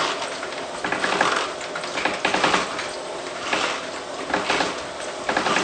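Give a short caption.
A gear juicer grinding raw coconut pieces as a wooden plunger twists and pushes them down onto the gears. The sound comes in uneven clattering bursts.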